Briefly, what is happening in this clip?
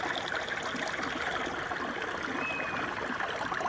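Shallow, clear stream running over rocks and fallen leaves: a steady rush of flowing water.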